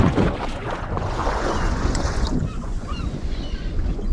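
Wind buffeting the microphone over water lapping around a small boat, with a sharp knock just after the start.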